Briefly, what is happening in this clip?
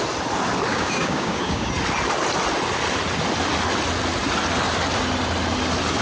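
Small wind-driven waves lapping and washing over the shallows of a lake.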